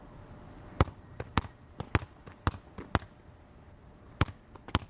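A string of sharp, short knocks, about two a second, pausing for a second or so and picking up again near the end.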